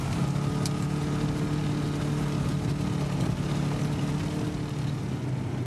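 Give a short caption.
A car engine heard from inside the cabin while driving over snow, running steadily.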